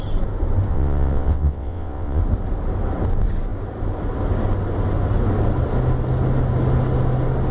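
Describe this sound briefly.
Steady road and engine noise heard inside a moving car's cabin at highway speed: a continuous low rumble of tyres on dry pavement.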